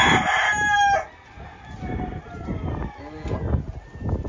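Rooster crowing: one crow ends about a second in and another starts near the end.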